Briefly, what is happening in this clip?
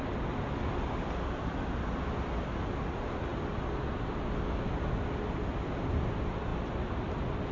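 Steady city street ambience.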